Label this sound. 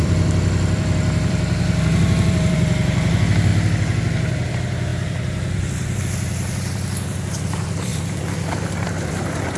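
truck engine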